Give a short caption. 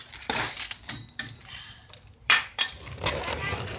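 Skateboard clattering on concrete: several sharp clacks as the deck and wheels strike the ground, with one of the sharpest late on.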